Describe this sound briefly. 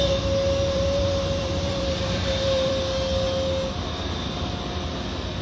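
Car wash machinery running.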